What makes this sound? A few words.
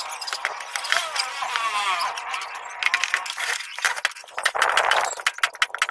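plywood handling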